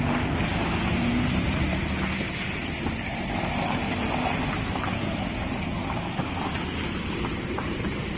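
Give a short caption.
Road traffic.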